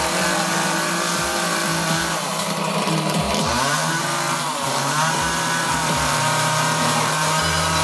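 Chainsaw engine running steadily, its pitch dipping and picking back up twice about three and a half to four and a half seconds in.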